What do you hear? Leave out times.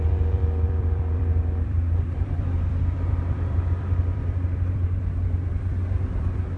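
Tofaş car's modified exhaust with a Varex valved muffler, a deep steady drone while driving, heard from inside the cabin.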